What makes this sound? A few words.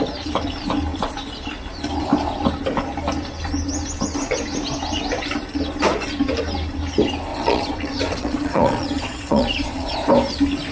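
coconut knocking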